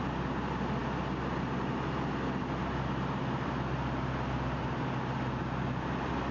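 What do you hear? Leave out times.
Piper PA-18 Super Cub's piston engine and propeller running at a steady drone, heard from inside the cabin.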